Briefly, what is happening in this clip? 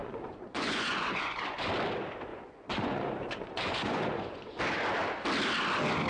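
Gun battle.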